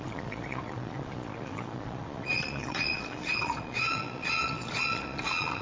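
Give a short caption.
Soju poured from a green glass bottle into glasses, one after another.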